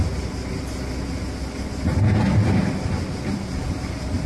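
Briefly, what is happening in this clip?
Construction site noise: heavy machinery running steadily.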